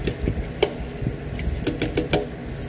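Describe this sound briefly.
Ground pepper being shaken from a plastic shaker over a stainless steel pot: an irregular run of quick, sharp clicks and ticks.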